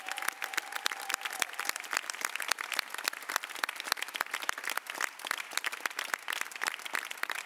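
Large audience applauding with dense, steady clapping. A single held tone sounds for about two seconds at the start.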